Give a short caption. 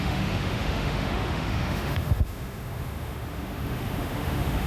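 Steady road traffic rumble.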